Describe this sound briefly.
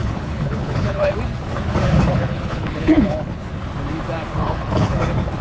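Steady low rumble of a wheeled dog cart rolling along a dirt trail behind a running sled dog team.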